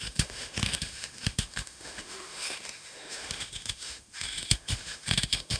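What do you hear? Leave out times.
Close, repeated crunching and scraping with many sharp clicks over a low steady hum.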